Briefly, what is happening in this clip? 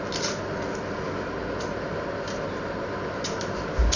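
Paring knife peeling dry onion skins by hand: short, scattered crackles and scrapes as the papery skin is cut and pulled off.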